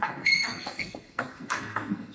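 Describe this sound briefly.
Celluloid-type plastic table tennis ball clicking sharply off bats and the table in rallies, a quick irregular run of ticks throughout, with more rallies clicking at neighbouring tables in the hall.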